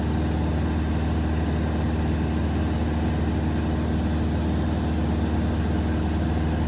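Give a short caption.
Cessna 172's piston engine and propeller droning steadily in flight, heard from inside the cabin with a strong low hum and an airflow hiss.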